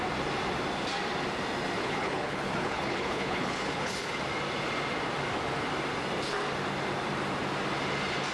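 Motorcycle wheel-rim roll forming machine running as steel strip feeds through its forming rollers: a steady mechanical din over a low hum, with a few light knocks, the clearest near the end.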